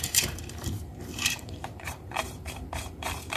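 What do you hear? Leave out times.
Plastic lock nut being unscrewed from a new toilet flush valve's threaded shank: a run of faint, irregular clicks and scraping of plastic threads and parts.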